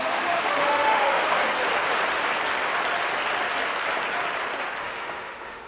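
Studio audience applauding, beginning as the last sung note ends and fading away near the end.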